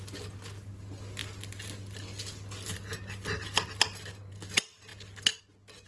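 Knife and fork clinking and scraping on a ceramic plate while cutting into a breaded chicken Kiev, with a few sharper clinks about three and a half to five and a half seconds in.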